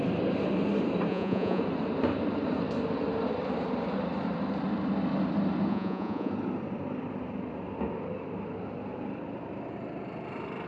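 Steady drone and rattle of a houseboat's engine while the boat is under way, heard from inside the cabin, with a few light knocks. The sound slowly fades over the second half.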